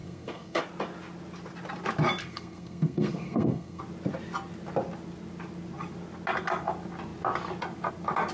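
Metal casing of a car amplifier being handled and turned over on a workbench: a string of clanks and knocks, loudest around the middle, with a quicker run of clicks and taps near the end.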